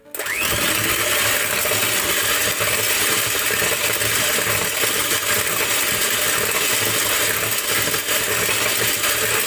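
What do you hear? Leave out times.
Electric hand mixer running steadily, its twin wire whisk beaters whipping egg, sugar and milk into muffin batter in a plastic bowl.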